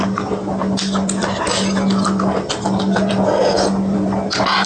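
Eating sounds: chopsticks and a spoon clicking sharply against a glass bowl of broth, with chewing and heavy breathing, over a steady low hum.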